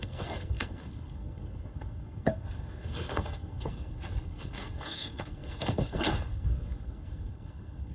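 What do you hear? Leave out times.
Hands working with tools, rags and small metal parts: scattered clinks, taps and rustling.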